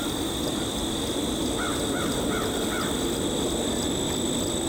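Insects, crickets among them, trilling steadily in two high, unbroken tones over a faint regular ticking, with a bird calling four short notes about two seconds in. A low, even background rumble sits underneath.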